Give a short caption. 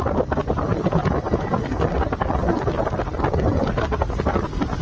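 Speedboat's engine running at speed, with wind buffeting the microphone and water rushing past the hull.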